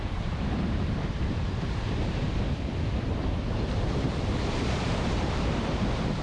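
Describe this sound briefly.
Ocean surf breaking and washing up a sandy beach, its hiss swelling and easing as each wave comes in, over a steady low rumble of wind buffeting the microphone.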